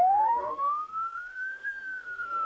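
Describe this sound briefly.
Police patrol car siren wailing in slow sweeps.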